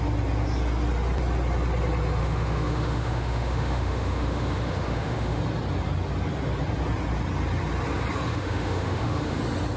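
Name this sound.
diesel train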